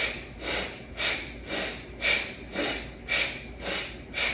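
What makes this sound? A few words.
breathing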